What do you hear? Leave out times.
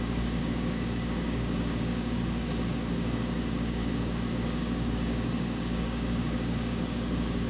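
Steady, unchanging electric hum of a running motor or fan, with a faint thin high tone through the first two-thirds.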